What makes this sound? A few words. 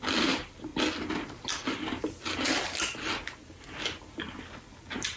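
chewing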